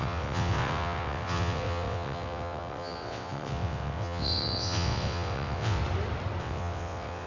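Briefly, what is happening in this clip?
Basketballs bouncing on a gym floor in repeated low thumps, with a few short, high sneaker squeaks.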